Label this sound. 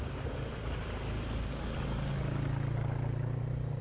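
ATV engine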